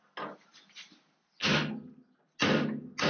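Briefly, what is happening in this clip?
Hammer blows on steel: over a dozen sharp, irregular strikes, some ringing briefly.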